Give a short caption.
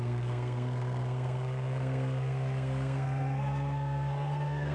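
Engine of a van driving at speed, a loud steady drone.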